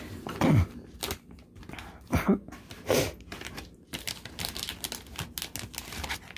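Clear plastic cake wrapping and a paperboard box being handled, crinkling and rustling in irregular bursts, the loudest a little under a second in, then a run of small crackles near the end.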